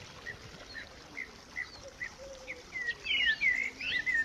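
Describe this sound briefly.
Small birds chirping.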